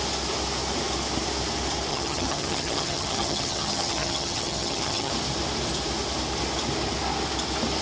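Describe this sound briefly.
Dry bean harvester running steadily as its pickup header takes in bean plants: a constant machinery noise over a steady low hum.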